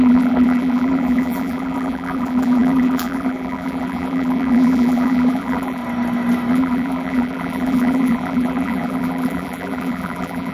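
HO scale model locomotive running along the track, giving a steady hum that is loudest at the start and slowly fades as it pulls away. A single sharp click about two and a half seconds in.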